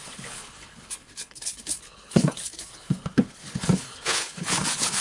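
Paper shop towel rubbed over the housing of a Hilti SF4000 drywall screw gun's auto-feed attachment, in short back-and-forth strokes, with a few knocks as the tool is shifted on the bench. Near the end the rubbing turns quick and steady.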